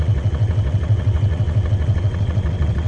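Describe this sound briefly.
Front-loading washing machine spinning with its door open and an unbalanced load. The drum rumbles with a fast, even beat, and the motor whine climbs slowly in pitch as the spin speeds up.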